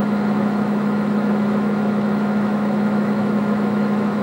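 IBM 5100 computer running: a steady hum with an even fan whoosh underneath.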